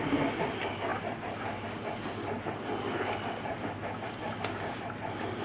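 Ten-day-old Polish Tatra Sheepdog puppies nursing: a fast, even rhythm of suckling with small wet smacking clicks scattered through it.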